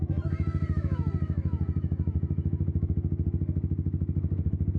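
Yamaha Sniper 155's single-cylinder engine idling steadily through a Mody5 Powerpipe carbon aftermarket exhaust: an even, fast, low pulse that holds the same speed throughout.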